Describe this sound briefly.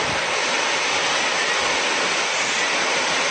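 Waterfall plunging into a rock pool.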